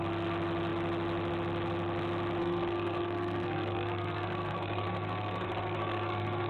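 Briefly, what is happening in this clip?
Motor scooter engine running steadily while riding along at road speed.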